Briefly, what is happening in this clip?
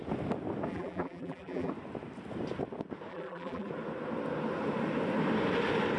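Wind buffeting the microphone outdoors, crackling and gusting unevenly.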